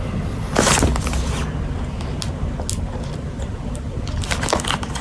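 Knife slitting open a paper mailing envelope: a short rasp of the blade through the paper about half a second in, then small scattered clicks and paper rustles, with a couple of sharper ticks near the end.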